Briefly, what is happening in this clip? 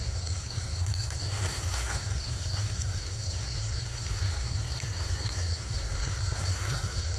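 Rural outdoor ambience.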